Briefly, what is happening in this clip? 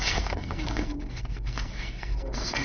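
Paper pages of a printed schematic document rustling and scraping as they are leafed through and turned by hand.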